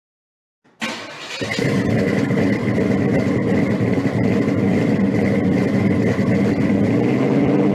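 Car engine running loudly and steadily, cutting in suddenly about a second in.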